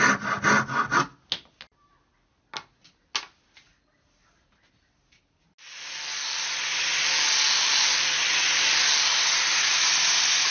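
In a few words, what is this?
scroll saw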